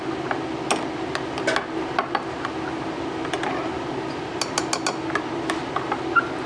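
Metal spoon stirring liquid soft plastic in a glass measuring cup, clinking and scraping against the glass at irregular intervals, with a quick run of taps about four and a half seconds in.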